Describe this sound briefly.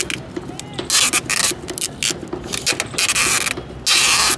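Wide cello (packing) tape being pulled off its roll in a series of short noisy pulls as it is wrapped around a scooter's rear tyre.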